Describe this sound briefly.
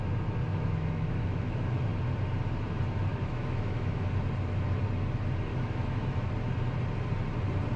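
Farm tractor's diesel engine running steadily, heard from inside the closed cab as an even low drone.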